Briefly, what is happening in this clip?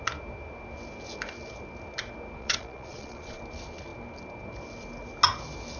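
Metal spoon clicking against a crisp puri shell and the glass bowl of chickpeas as the shell is cracked open and filled: a handful of short sharp clicks.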